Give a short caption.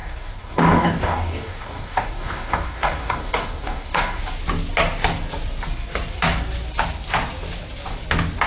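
Rice sizzling in a hot oiled frying pan.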